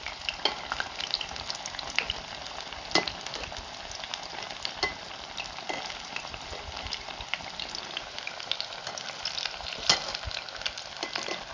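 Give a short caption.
Besan-battered potato slices deep-frying in hot oil: a steady sizzle with frequent sharp crackles and pops.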